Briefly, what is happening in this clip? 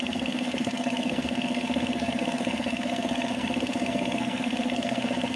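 5 HP Elgi two-cylinder belt-driven piston air compressor running steadily under load, pumping up its tank: a fast, even chugging pulse over a steady hum.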